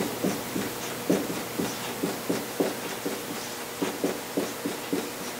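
Dry-erase marker writing on a whiteboard: a string of short, faint strokes and taps, irregular at about two to three a second, as figures are written out.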